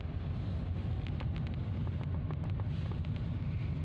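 Car in motion heard from inside the cabin: a steady low road-and-engine rumble.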